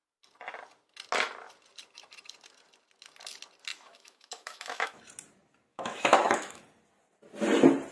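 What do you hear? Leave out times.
Irregular clicks, taps and clatter of a plastic meter case and small metal parts being handled on a wooden tabletop while a panel galvanometer is taken apart.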